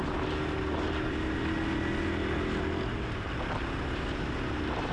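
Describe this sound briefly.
Honda Super Cub C125's single-cylinder engine and exhaust as ridden, heard from the bike.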